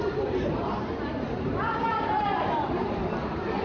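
Indistinct chatter of spectators echoing in a large hall, with one voice standing out louder about two seconds in.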